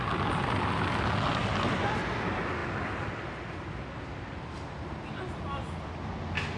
Soldiner Straße/Koloniestraße, Berlin, Deutschland - Soldiner Straße/Koloniestraße, Berlin - traffic, passers-by, passengers waiting for the bus
Soldiner Straße/Koloniestraße, Berlin - traffic, passers-by. Soldiner Straße and Koloniestraße are both streets with moderate traffic. After a few minutes, several workers gather around the two bus stops. They continue their chatting and laughing from one side of the street to the other until they finally catch their bus. Thanks to the near Tegel airport there is no place in Soldiner Kiez without aircraft noise.
[I used the Hi-MD-recorder Sony MZ-NH900 with external microphone Beyerdynamic MCE 82]
Soldiner Straße/Koloniestraße, Berlin - Verkehr, Passanten. Sowohl die Soldiner Straße als auch die Koloniestraße sind mäßig befahren. Nach einer Weile sammeln sich mehr und mehr Arbeiterinnen an den beiden Bushaltestellen. Bis sie einsteigen und abfahren, führen sie ihr Gespräch auch über die Straße hinweg fort. Durch den nahen Flughafen Tegel gibt es keinen Ort im Soldiner Kiez, an dem nicht in regelmäßigen Abständen Fluglärm zu hören wäre.